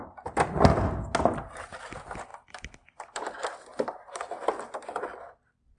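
Plastic headlight parts being handled: the cut-off lens and front bezel of a 2017 Hyundai Tucson xenon headlight are pulled away from the housing and set down, with scraping and rustling broken by many sharp clicks and knocks. The handling stops shortly before the end.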